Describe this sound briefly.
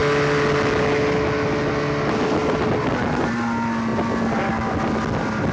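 A 125 hp Force two-stroke outboard running steadily at speed, with spray and wake rushing behind the boat.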